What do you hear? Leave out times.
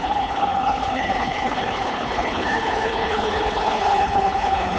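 Dhaka Metro Rail electric train pulling into the platform and braking.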